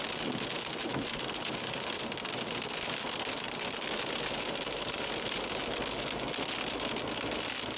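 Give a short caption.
Rain pattering on the windshield and roof of a moving BMW 320d, heard from inside the cabin, with wet-road tyre noise and a faint steady engine hum beneath.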